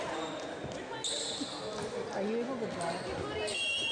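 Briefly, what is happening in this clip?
Players' voices and calls echoing in a large gymnasium, with a volleyball being bounced and struck and short high squeaks from sneakers on the hardwood floor.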